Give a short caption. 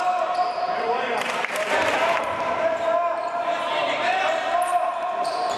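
Live sound of a basketball game in a large sports hall: the ball bouncing on the court amid players' shouts and calls, echoing off the hall walls.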